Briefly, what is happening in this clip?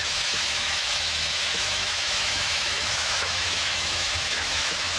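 Boiled jackfruit pieces sizzling loudly in hot oil in a wok over a wood fire, a steady frying hiss as the wet pieces hit the oil, with a few light scrapes of a metal ladle stirring them against the wok.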